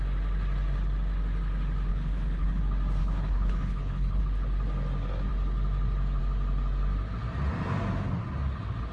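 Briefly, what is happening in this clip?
Heavy diesel truck engine idling steadily at about 1,000 rpm.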